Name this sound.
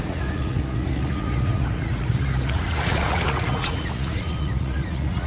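lake waves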